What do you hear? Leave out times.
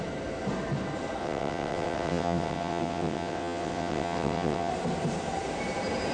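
JR West 683 series 4000-subseries limited express electric train pulling away from the platform.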